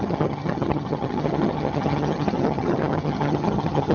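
Engine of a narrow wooden long-tail boat running steadily as the boat travels under way.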